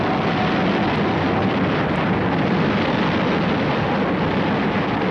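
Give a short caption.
Steady roar of a jet strike aircraft in flight: a loud, even rushing noise that holds level throughout.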